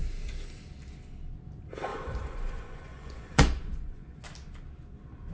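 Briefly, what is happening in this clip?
Hands handling a clear plastic cello-pack wrapper and trading cards on a table: brief crinkling of the plastic and scattered light clicks and taps.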